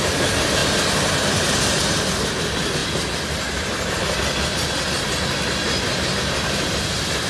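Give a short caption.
Cars of a Norfolk Southern mixed freight train rolling past at speed.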